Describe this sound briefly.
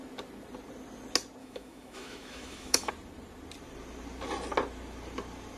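Side cutters snipping the excess leads of freshly soldered components on a circuit board: about six sharp clicks, irregularly spaced.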